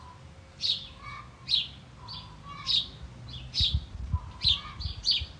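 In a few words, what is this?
bird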